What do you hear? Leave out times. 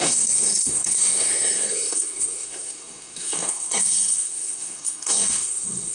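A spoon scraping and knocking against a metal kadhai as a raw mango and green chilli pickle is stirred, a few strokes at a time with pauses between, over a steady sizzle of the spiced mixture frying in oil.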